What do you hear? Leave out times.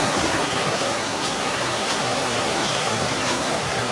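Outdoor garden ambience.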